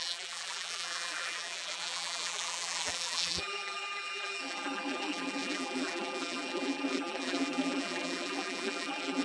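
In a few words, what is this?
grinder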